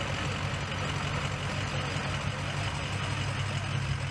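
Lifted Ford Super Duty pickup's diesel engine idling as the truck creeps forward, a steady deep rumble.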